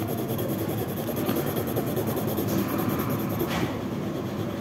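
Coloured pencil rubbing quickly back and forth on paper as a word box is coloured in: a faint, steady scratching.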